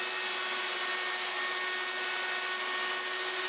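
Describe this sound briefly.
Plunge router cutting a mortise in a beech bed post through a shop-made jig.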